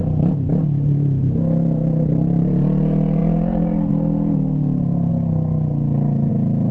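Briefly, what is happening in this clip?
Yamaha MT-03's parallel-twin engine running through a straight pipe with the muffler removed, being ridden and accelerated through the gears.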